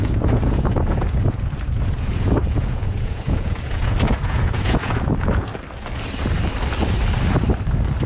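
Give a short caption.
Wind buffeting the microphone of a rider-mounted camera during a fast enduro mountain-bike descent, over a steady low rumble with many short knocks and rattles as the tyres run over rocky, gravelly trail.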